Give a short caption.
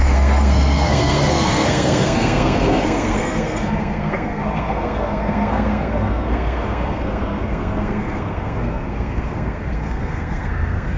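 Street traffic.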